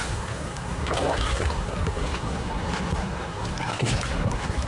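Water splashing beside a boat as a hooked bass thrashes at the surface next to the hull, over a steady low hum with scattered small knocks and clicks.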